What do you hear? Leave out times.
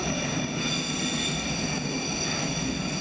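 GVB Amsterdam metro train of M2/M3 stock approaching through the tunnel into an underground station, its running noise growing steadily louder, with steady high-pitched whining tones over the rumble as it draws near the platform.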